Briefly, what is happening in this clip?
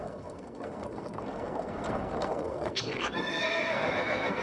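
Horse's hooves clip-clopping steadily.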